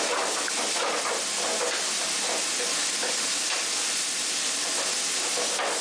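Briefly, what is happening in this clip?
Chicken pieces, dried chili peppers and peppercorns sizzling steadily in hot oil in a frying pan, while a wooden spatula scrapes and turns them in a stir-fry, with irregular scraping knocks throughout.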